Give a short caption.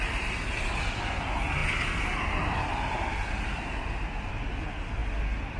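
Street traffic on a rain-soaked road: steady tyre hiss from cars on wet asphalt.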